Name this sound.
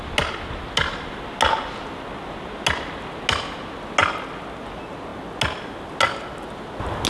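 wood chopping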